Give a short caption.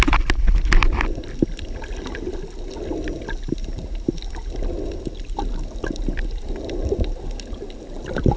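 Muffled gurgling and sloshing of water heard from a camera held underwater.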